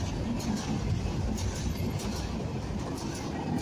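Intercity passenger train coaches rolling past close by: a steady rumble of steel wheels on rail, with clacks at uneven intervals.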